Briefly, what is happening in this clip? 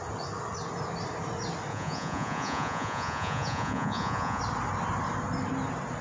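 Small birds chirping outdoors.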